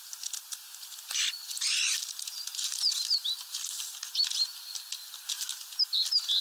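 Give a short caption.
European starlings at a seed feeder: irregular sharp taps of beaks pecking seed on the plastic tray.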